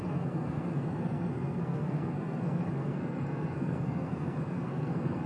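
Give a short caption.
Airliner cabin noise: a steady low rumble of jet engines and rushing air, heard from inside the cabin.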